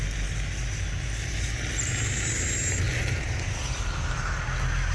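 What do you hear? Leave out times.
Airbus A320neo jet engines at taxi power as the airliner rolls by: a steady low rumble.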